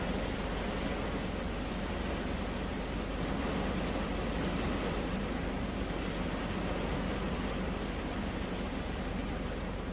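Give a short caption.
Steady rain falling on a car's roof and glass, heard from inside the cabin.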